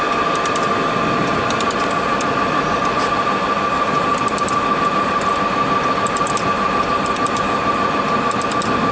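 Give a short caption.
Laser welding machine running with a steady hum and a constant high whine, crossed by short runs of faint quick ticks as the pulsed laser fires on a stainless steel seam.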